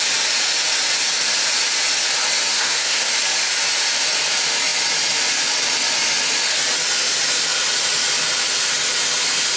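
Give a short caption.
Hand-held glassworking torch burning with a steady hiss as its flame heats glass spinning on a glass lathe.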